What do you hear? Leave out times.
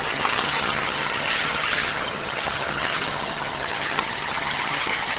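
A stream running steadily, with sharp crackles from the wood campfire now and then.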